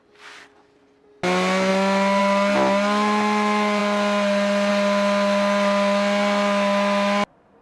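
Chainsaw running flat out, sawing into a log. Its pitch dips briefly just over a second after it starts, then holds steady until it cuts off abruptly.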